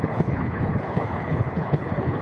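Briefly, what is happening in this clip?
Indian Railways passenger train running, heard from an open coach door: a steady rumble and clatter of wheels on the rails, with a faint steady high tone running through it.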